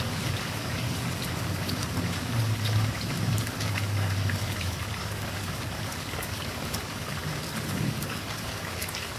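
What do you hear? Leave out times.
Thunderstorm.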